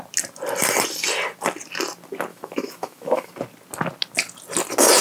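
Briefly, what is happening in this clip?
Close-miked eating of creamy toowoomba fettuccine: wet chewing with many small mouth clicks.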